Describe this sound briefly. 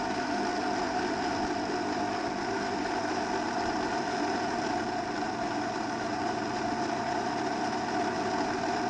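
Miniature garden railway train running along its track, heard from on board: a steady mechanical drone of wheels and drive with a high whine.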